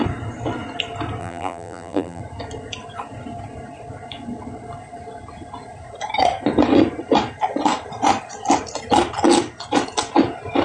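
Hard ice cubes crunching and clinking. Faint scattered clicks at first, then from about six seconds in a run of loud, sharp crunches, two or three a second.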